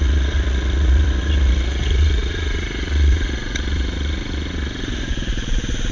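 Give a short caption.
Xmotos XB33 pit bike's 140 cc single-cylinder four-stroke engine running as the bike is ridden over rough ground, at a fairly steady pitch for most of the time.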